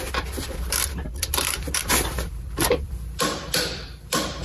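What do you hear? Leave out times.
Ratchet wrench clicking as a bolt at the front axle on a motorcycle fork slider is tightened.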